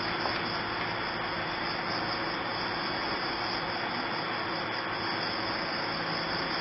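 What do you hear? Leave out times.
Crickets chirring in a steady, continuous high trill, with a few faint taps.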